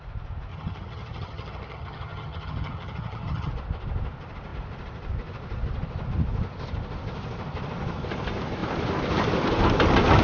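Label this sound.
steam train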